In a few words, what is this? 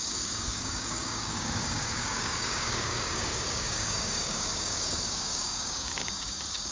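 insects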